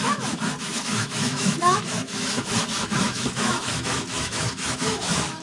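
Scouring pad scrubbing a round metal mesh tray by hand, a quick run of rasping back-and-forth strokes, about four a second, that stops near the end.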